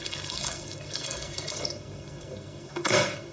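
Water poured from an electric kettle into a stainless steel pot of boiled wheat, a splashing pour that fades out about one and a half seconds in. Near the end, one sharp knock.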